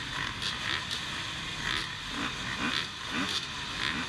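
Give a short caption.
Many enduro dirt bike engines running together at idle.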